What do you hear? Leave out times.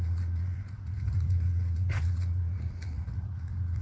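A horse's hooves falling softly and unevenly on arena sand, heard as faint scattered knocks under a steady low hum.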